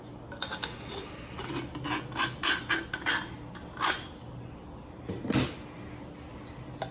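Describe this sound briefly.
3D-printed plastic parts of a filament spool winder clicking and knocking as they are handled and fitted onto the frame.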